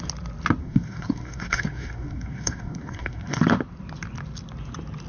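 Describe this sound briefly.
Homemade glue slime activated with Tide detergent, squeezed and pulled by hand in a plastic tub: irregular clicks and squelches.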